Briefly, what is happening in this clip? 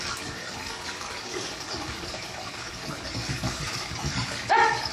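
Submersible 12 V DC water pump running in a tub of water, its jet bubbling and splashing steadily at the surface.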